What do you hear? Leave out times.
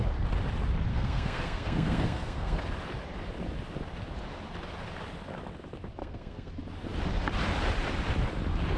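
Wind rumbling on an action camera's microphone while skiing downhill.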